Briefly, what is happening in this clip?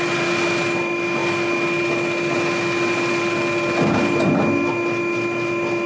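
An electric leather-working machine runs with a steady hum, broken by three brief knocks.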